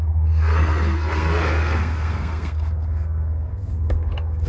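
Rear cargo cover of an estate car being handled: a sliding, rustling stretch in the first couple of seconds, then a few clicks and knocks near the end, over a steady low rumble.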